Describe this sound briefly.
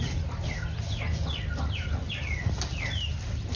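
Chicks peeping.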